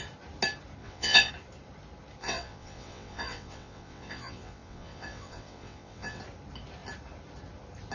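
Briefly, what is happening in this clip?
Cutlery clinking and scraping on a plate while scooping up the last of the quinoa and curry.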